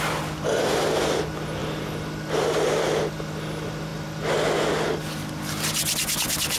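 Cold hands being warmed: three long breaths blown onto the fingers, then the palms rubbed briskly together near the end, about nine strokes a second. A faint steady low hum runs underneath.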